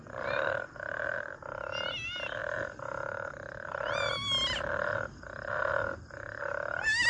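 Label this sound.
frog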